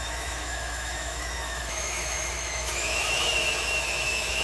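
Electric hand mixer running, its beaters whirring through peanut butter and heavy whipping cream in a bowl. The motor's steady whine steps up in pitch and gets a little louder about three seconds in.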